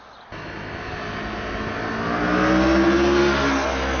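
Moto Morini 6½'s 649cc parallel-twin engine, starting suddenly about half a second in and running with its pitch rising gradually, then easing back down near the end. A small click comes right at the start.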